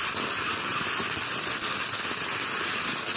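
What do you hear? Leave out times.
Meat sizzling in a wire grill basket over hot charcoal, a steady dense crackling with fine pops and clicks.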